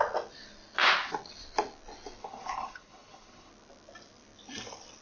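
Petrol being poured from a plastic jerrycan into a pocket bike's small fuel tank, with a sharp knock about a second in as the can is handled; the sounds die away after about three seconds.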